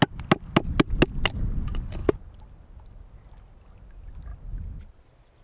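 A quick run of about nine sharp taps or clicks, roughly four a second, over a low rushing noise, stopping about two seconds in. After that only faint rushing outdoor noise remains.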